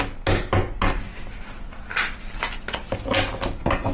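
Tarot cards being handled and tapped down on a wooden table: a run of irregular sharp clicks and knocks, the loudest about half a second in and again just past three seconds.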